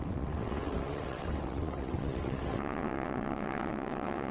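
Bell Boeing V-22 Osprey tiltrotor in flight, its two big proprotors and turboshaft engines giving a loud, deep, rapidly pulsing rotor throb. About three seconds in, the sound changes abruptly to a different pass with less throb and more engine rush.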